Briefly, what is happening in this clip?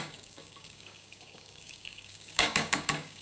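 Butter sizzling faintly in a frying pan, broken by three short bursts of clatter and stirring from a wooden spoon as pepper and tomato paste is added to the melted butter.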